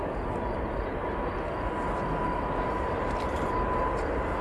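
Boeing 777-300ER's twin GE90-115B turbofan jet engines running on departure: a steady rumble with a held high whine on top, growing slightly louder toward the end.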